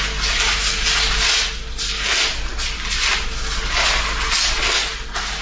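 Irregular rustling and handling noises, a string of short scuffs and brushes, over a steady low electrical hum.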